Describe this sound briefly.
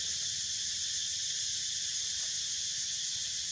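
Steady, high-pitched chorus of forest insects, droning without a break.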